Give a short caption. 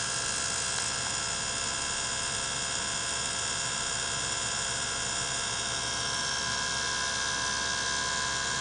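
Small liquid-circulation pump running steadily, pushing bubbly water through a tank driven by an ultrasonic transducer. It makes a steady hum and hiss with several held high tones.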